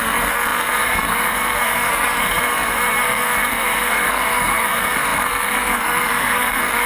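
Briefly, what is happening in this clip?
A small Cox two-stroke model glow engine on a tether car running flat out at a steady high-pitched whine.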